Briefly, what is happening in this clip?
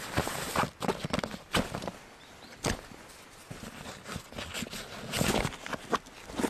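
Nylon rucksack being closed up by hand: fabric rustling as the top flap is pulled down and straps handled, with several sharp clicks from its plastic buckles and fittings.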